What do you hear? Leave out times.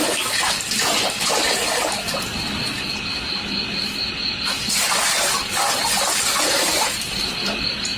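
Water running from an outdoor tap and splashing into a metal bucket, with a dog drinking at the stream. A steady, pulsing high-pitched trill carries on behind.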